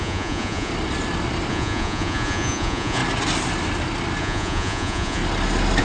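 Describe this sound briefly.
Heavy diesel earthmoving machinery running steadily.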